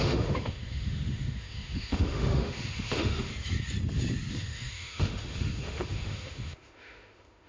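BMX bike tyres rolling over a wooden ramp with a heavy rumble, broken by a few sharp knocks from the bike landing and hitting the ramp. The sound drops away abruptly near the end.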